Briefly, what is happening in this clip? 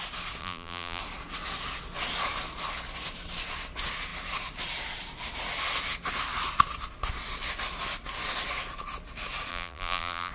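Hands rubbing and scratching a small tan cylinder close to a pair of microphones.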